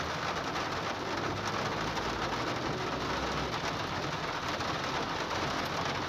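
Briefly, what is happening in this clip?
Hard rain drumming steadily on a car's roof and windshield, heard from inside the car, with a low rumble underneath.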